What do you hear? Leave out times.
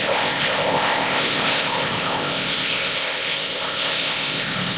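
EcoQuip vapor blaster nozzle firing water and garnet abrasive at rusted steel, a steady hiss.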